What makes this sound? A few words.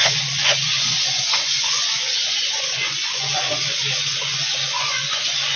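cordless drill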